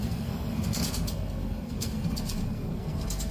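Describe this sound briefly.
Scania N94UB bus heard from inside the passenger saloon while it is under way: a low diesel engine drone that swells and eases. Frequent short rattles and clicks come from the body and fittings.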